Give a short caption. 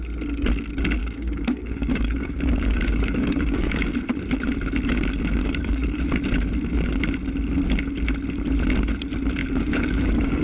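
Mountain bike riding down a trail: tyres rolling over dirt and rock with constant rattling knocks, and heavy wind rumble on a GoPro microphone.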